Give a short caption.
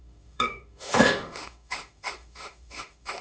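Wooden spoon stirring a runny egg and cheese mixture in a glass mixing bowl, tapping and knocking against the glass over and over.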